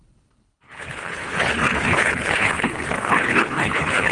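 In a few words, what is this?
rain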